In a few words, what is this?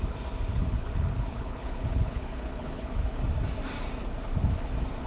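semi truck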